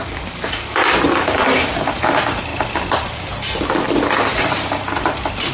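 Irregular knocking and shuffling as handfuls of loose gummy fruit snacks are scooped and pushed around on a tabletop, with a sharp knock about a second in.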